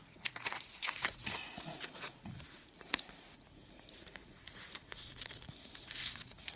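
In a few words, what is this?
plastic packaging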